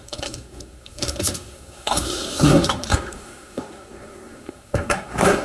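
KitchenAid dishwasher's upper rack being fitted back on its rails: small plastic clicks, then a sharp clunk about two and a half seconds in. A little before the end the dishwasher door shuts with a knock and a short rattle.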